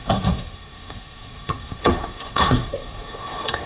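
Plastic push-pin clips being pressed into a plastic underbody splash shield: about five faint clicks and snaps, the sharpest a little past two and a half seconds in.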